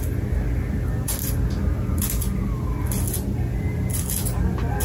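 A comb raking through the hair of a curly water wave wig: a few short scratchy rustles about a second apart, over a low steady hum.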